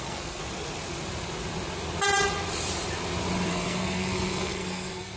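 A vehicle horn gives one short, loud honk about two seconds in, over the steady running of a bus engine; a low steady drone follows for a couple of seconds after the honk.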